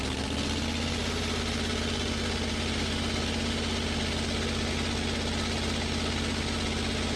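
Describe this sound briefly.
Caterpillar D11 bulldozer's twin-turbo diesel running loud through straight-piped exhausts.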